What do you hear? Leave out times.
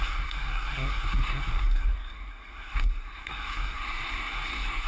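Mountain bike descending a dirt trail at speed: wind buffeting the helmet camera's microphone over the rolling crunch of tyres on dirt and gravel. Scattered sharp knocks come as the bike hits bumps.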